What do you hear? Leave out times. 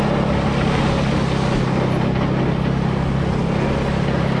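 Dune buggy engine running at a steady pace while driving, a constant low drone under wind and tyre noise.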